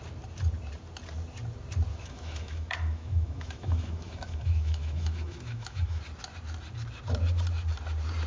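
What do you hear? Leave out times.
Small scraping and clicking handling noises as a compression tester's threaded adapter is worked out of one spark plug well and into the next on the engine.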